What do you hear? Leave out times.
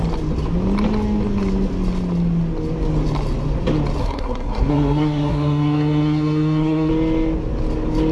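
Toyota 4A-GE 1.6-litre four-cylinder racing engine heard from inside the stripped cabin, running hard at high revs.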